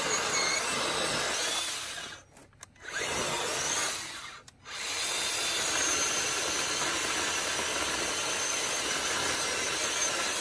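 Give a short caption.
Chainsaw cutting through a fallen tree, its bar running without chain oil.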